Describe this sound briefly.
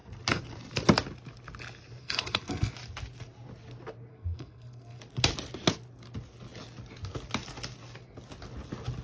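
Clear plastic shrink-wrap being torn and crinkled off a cardboard box by hand, with scattered sharp crackles and rustles. A steady low hum runs underneath.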